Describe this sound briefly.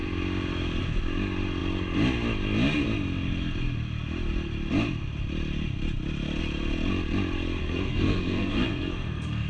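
Honda CRF off-road motorcycle engine running as it is ridden, its pitch rising and falling with the throttle, with scattered knocks and rattles from the bike.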